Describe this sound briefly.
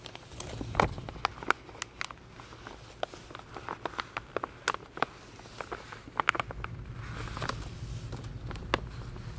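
Clear plastic sheeting wrapped around a carpet roll being crinkled and pulled by hand: a steady run of irregular, sharp crackles.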